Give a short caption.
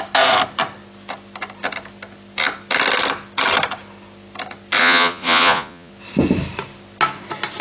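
Short, irregular scraping strokes as tweezer tips are drawn along the pins of a TV's LVDS connector socket to clean out dust.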